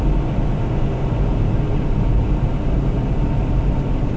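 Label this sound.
truck engine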